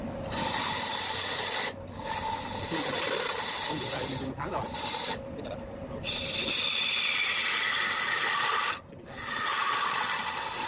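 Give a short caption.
Hand-held turning tool cutting into a large wooden cylinder spinning on a lathe: a continuous rasping scrape as shavings come off.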